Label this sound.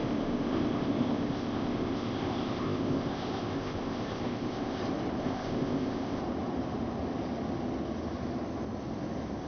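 diesel locomotive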